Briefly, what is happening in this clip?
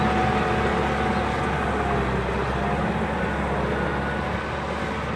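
Diesel farm tractor engine running steadily under load as it tills a wet rice paddy, its pitch wavering slightly. The sound fades gradually as the tractor moves away.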